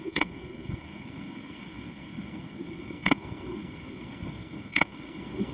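Three sharp computer mouse clicks spaced a few seconds apart, each a press followed at once by a quieter release.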